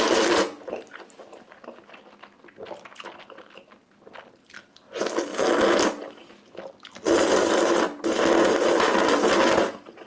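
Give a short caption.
Close-miked eating of spicy instant noodles in broth.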